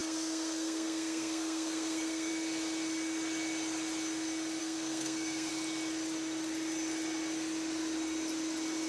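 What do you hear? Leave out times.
Hoover Turbopower vacuum cleaner motor running loud and steady with a high whine.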